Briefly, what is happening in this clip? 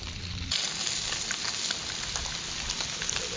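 Flour-dredged trout fillets shallow-frying in hot oil in a skillet: a steady sizzle with many small crackling pops.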